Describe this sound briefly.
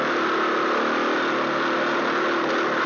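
Off-road motorcycle engine running steadily on the throttle, heard close from on the bike as it rides a dirt track.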